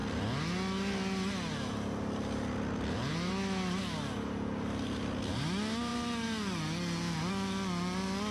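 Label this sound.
chainsaw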